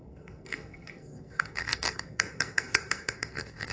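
Small plastic toy cups clicking and tapping against each other in hand, a quick run of sharp light clicks, about six a second, starting about one and a half seconds in.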